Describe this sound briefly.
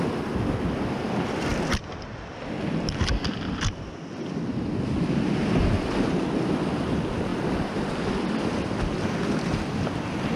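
Whitewater rapids rushing and splashing around a kayak running a class II–III river.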